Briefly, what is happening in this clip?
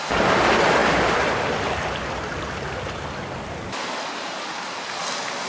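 Outdoor wind and sea noise, a steady hiss.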